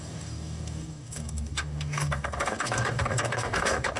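Hand ratchet wrench clicking in quick runs as bolts are turned and snugged up, starting about a second in.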